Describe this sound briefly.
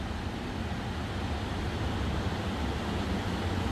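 KiHa 183 diesel multiple unit running along the platform as it pulls in, its engines and wheels giving a steady loud rumble.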